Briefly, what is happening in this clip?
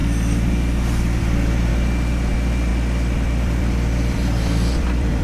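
John Deere 1025R compact tractor's three-cylinder diesel engine running steadily while its backhoe digs a trench.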